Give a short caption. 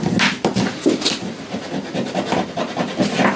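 Stiff paper and card being handled.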